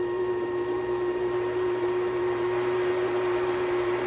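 Treadmill DC motor on a metal lathe, fed by an SCR speed controller, running at low spindle speed with a steady electrical hum and whine over a light hiss. The fine speed knob is raising it from about 60 to nearly 300 rpm, but the hum holds the same pitch.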